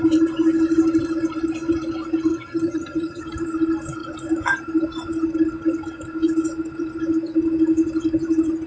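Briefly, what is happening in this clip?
Salmon steaks sizzling as they fry in their own fat in a nonstick wok.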